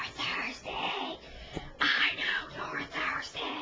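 A person whispering in short breathy phrases, with a pause a little over a second in.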